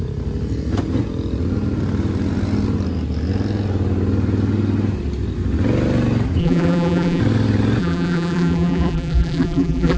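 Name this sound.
ATV engine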